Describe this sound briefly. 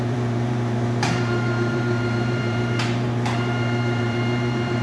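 Knorr paper pile lift raising its loaded platform: a steady electric-motor hum.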